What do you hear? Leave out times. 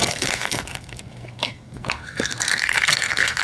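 Plastic toy packaging being torn open and crinkled by hand: a run of sharp crackles and short rips.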